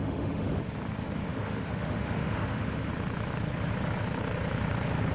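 An F4U Corsair's Pratt & Whitney R-2800 radial engine and propeller running steadily during a landing: a dense, even rumble with a rapid pulsing.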